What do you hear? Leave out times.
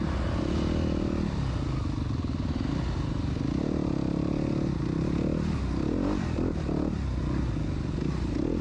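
Dirt bike engine revving up and down under load while climbing a rocky trail, its pitch rising and falling with the throttle, with occasional knocks and clatter from the bike over the rocks.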